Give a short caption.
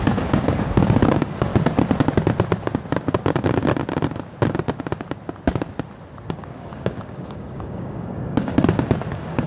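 Aerial fireworks shells bursting.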